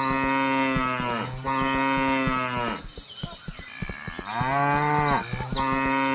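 Cattle mooing: four long, drawn-out moos in a row, with a longer pause after the second.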